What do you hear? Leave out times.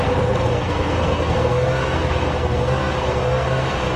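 Snowmobile engine running steadily while riding a packed trail.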